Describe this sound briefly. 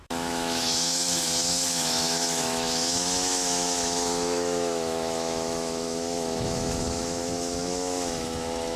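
Small digger's engine running steadily.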